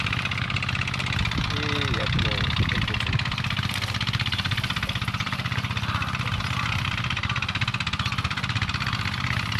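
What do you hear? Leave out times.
A steady low mechanical drone, like a motor running.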